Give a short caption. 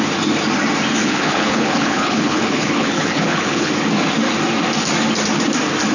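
Steady rush of moving water from a reef aquarium's circulation.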